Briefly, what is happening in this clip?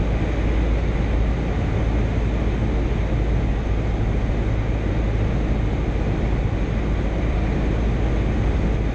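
Robin DR400-180's four-cylinder Lycoming piston engine and propeller running steadily, a loud, even drone heard inside the cabin.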